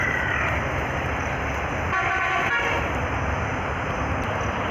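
A horn sounding a few short toots in quick succession about two seconds in, at a steady pitch, over a low steady background.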